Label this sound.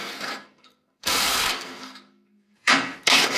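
impact gun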